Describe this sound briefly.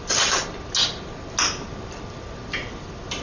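Close-up wet mouth sounds of eating shellfish.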